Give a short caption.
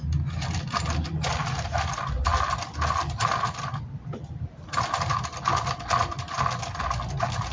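Plastic LEGO Technic drivetrain gears and differential clattering as a rear wheel is spun by hand.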